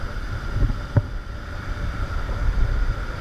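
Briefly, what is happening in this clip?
Mountain stream rushing steadily, with low wind buffeting on the microphone.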